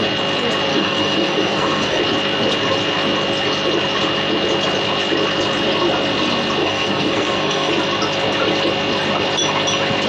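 Aquarium filter running: a steady wash of moving, trickling water under a faint, steady high whine. A small click comes about nine and a half seconds in.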